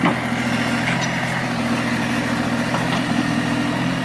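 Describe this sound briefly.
Compact tractor engine running steadily.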